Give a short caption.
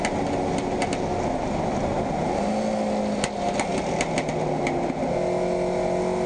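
Vauxhall Firenza racing saloon's engine heard from inside the car under hard driving. The revs climb and fall repeatedly through gear changes and off-throttle moments, with a few short clicks and rattles.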